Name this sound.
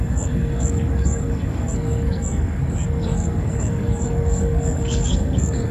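warning siren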